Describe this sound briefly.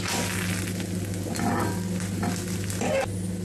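Egg and oil sizzling steadily on a hot flat tawa as an egg-topped paratha fries for an egg roll.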